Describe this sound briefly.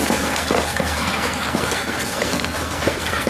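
Leonberger lapping water from a stainless steel bowl: a quick, irregular run of wet slurps and small splashes.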